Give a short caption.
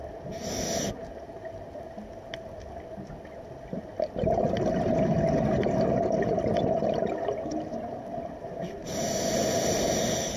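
Scuba diver breathing through a regulator underwater.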